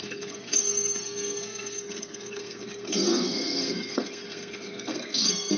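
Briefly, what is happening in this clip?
A clock striking.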